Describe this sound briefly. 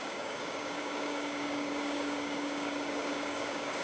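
Steady rushing hiss of air and machinery aboard a ship under way.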